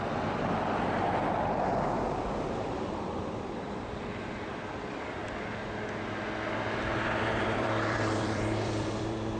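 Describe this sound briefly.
Distant jet engine noise from a Boeing 767-300 airliner rolling along the runway after landing.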